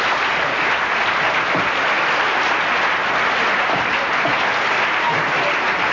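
An audience applauding, a steady round of clapping.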